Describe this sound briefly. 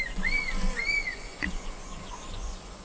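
A bird calling a short run of arched notes that rise and fall, each higher and louder than the last.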